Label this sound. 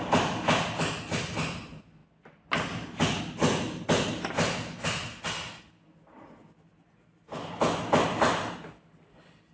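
pencil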